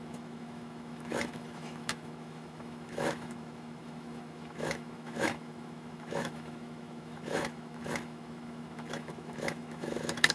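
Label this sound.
sewing machine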